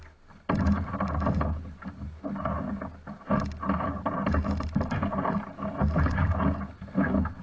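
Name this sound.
RC boat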